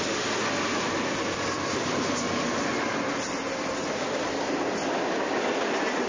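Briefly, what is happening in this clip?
Diesel freight locomotive horn sounding one short blast.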